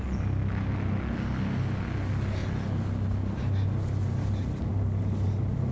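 A low, steady rumbling drone.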